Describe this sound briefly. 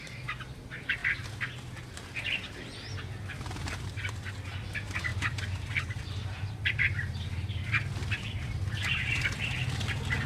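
A flock of caged red-whiskered bulbuls flapping and fluttering their wings as they fly between perches.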